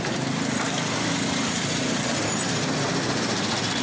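A motor vehicle engine running steadily close by, over the general noise of street traffic.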